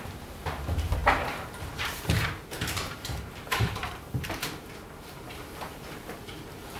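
Scattered knocks and rustles around a chalkboard, with a board eraser being put down on the chalk ledge; the loudest knock comes about a second in.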